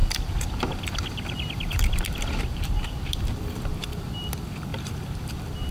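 Shells of steamed giant freshwater prawns cracking and snapping as they are peeled and pulled apart by hand: scattered sharp clicks and snaps, with a brief fast run of ticks about a second in, over a steady low rumble.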